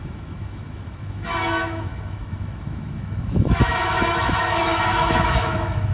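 Approaching diesel locomotive of the Holiday Train sounding its multi-note air horn: a short blast, then a longer, louder blast about two seconds later, over the low rumble of the train coming on.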